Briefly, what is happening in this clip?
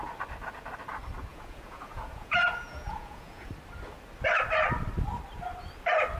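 Dog barking in short, sharp barks: a single bark, a quick double bark, another single and a final double, six in all, with softer panting between.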